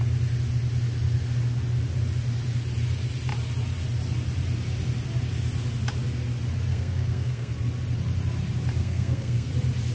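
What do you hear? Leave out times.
Marinated meat, shrimp and onion sizzling on a tabletop Korean barbecue grill, over a steady low hum. A few light clicks of metal tongs sound as the food is turned.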